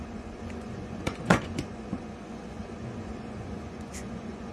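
Steady background hum with a few sharp clicks and taps, a cluster of them about one and a half seconds in and one more near the end: hand-held screwdriver and bit-holder parts clicking together as they are handled.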